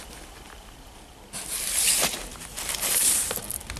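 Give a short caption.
Old cardboard LP record jackets being flipped through by hand, each one sliding and scraping against the next: a quick series of dry rasps.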